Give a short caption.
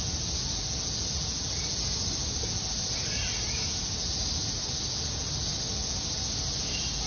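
Steady outdoor ambience: an even high hiss over a low rumble.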